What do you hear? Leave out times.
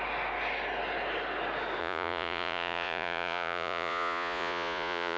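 Twin-engine CF-18 Hornet fighter jets (General Electric F404 turbofans) flying low approaches with gear down, giving a continuous loud jet roar.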